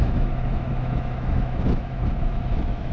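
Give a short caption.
Kawasaki Versys 650 parallel-twin engine running steadily as the motorcycle climbs a winding hill road, heard from the rider's seat with wind buffeting the microphone.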